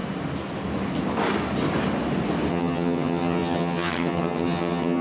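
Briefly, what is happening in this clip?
Berlin U-Bahn type F79 train heard from inside the car while running.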